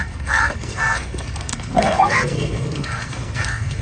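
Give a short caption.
Repeated animal calls in clusters of short, quick pulses, over a steady low rumble.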